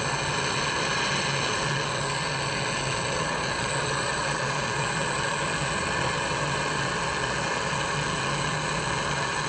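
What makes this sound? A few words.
brazing torch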